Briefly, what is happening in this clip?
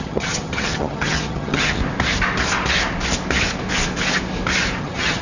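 Palm-fibre mounting brush stroked briskly over damp paper on a glass sheet.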